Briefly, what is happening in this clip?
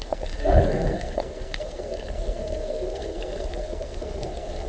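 Underwater noise heard through a submerged camera: a steady muffled watery rumble.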